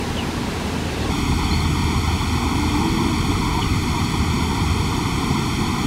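Steady outdoor background noise with a low wind rumble on the microphone.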